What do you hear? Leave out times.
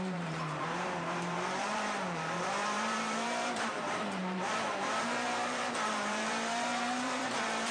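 Renault Clio Williams Group A rally car's 2.0-litre four-cylinder engine heard from inside the cabin, driven hard.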